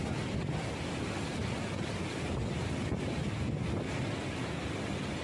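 Typhoon-force wind with driving rain, gusting steadily and buffeting the microphone.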